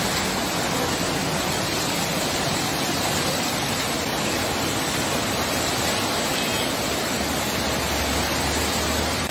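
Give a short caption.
Muddy floodwater rushing in a torrent down a street: a steady, loud rush of churning water.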